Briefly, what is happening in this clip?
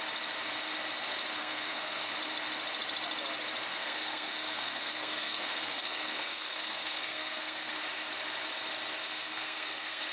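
Large lathe running with a boring bar cutting the bore of a freshly poured Babbitt stern tube bearing: a steady machine drone with a thin, high, constant whine.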